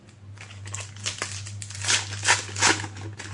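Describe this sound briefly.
Foil Panini FIFA 365 card packet being torn open and crinkled by hand.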